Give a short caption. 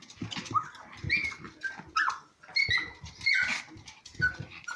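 Dogs play-fighting: a string of short, high-pitched whines and yips.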